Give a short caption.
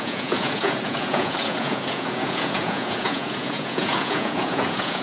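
High-speed cellophane overwrapping and box packing machine running.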